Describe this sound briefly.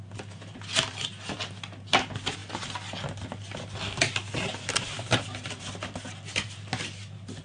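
Cardboard box and packaging of a contact grill being handled while it is unpacked: scattered clicks, knocks and crinkles.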